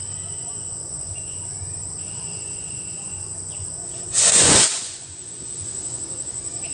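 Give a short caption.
Homemade PVC kwitis (stick skyrocket) firing.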